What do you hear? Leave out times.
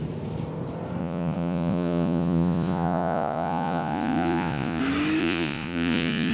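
Peugeot 306 hatchback's engine revving hard and dropping off again and again as it is driven flat out through a twisty track course, with tyres squealing as it slides through the corners.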